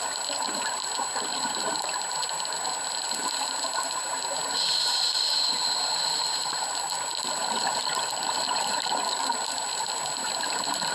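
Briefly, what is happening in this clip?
Scuba regulator exhaust bubbles heard underwater through an action-camera housing: several bursts of exhaled bubbles rush out over a steady hiss, with scattered sharp clicks in between.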